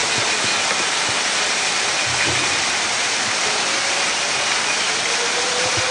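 Steady rushing noise of running water, with a faint wavering hum in the background.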